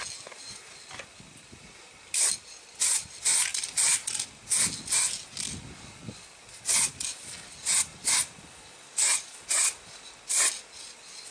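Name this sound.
spray can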